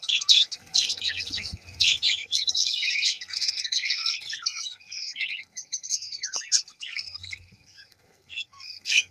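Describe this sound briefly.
A flock of budgerigars chattering: a dense, continuous mix of quick chirps and warbles.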